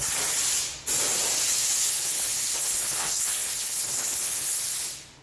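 Pressurised spray hissing in two bursts: a short one of under a second, then a longer one of about four seconds that stops near the end.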